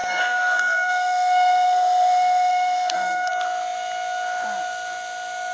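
Outdoor warning siren sounding one steady, held tone that swells about two seconds in and then slowly fades. It is sounding for a severe thunderstorm warning.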